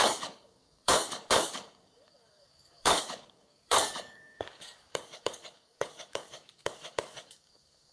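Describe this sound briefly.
Pistol shots fired in quick pairs and short strings during a USPSA stage.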